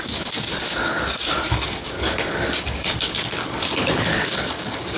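Plastic blister pack of a mechanical pencil being worked open by hand: irregular crackling, crinkling and sharp clicks of stiff plastic and card.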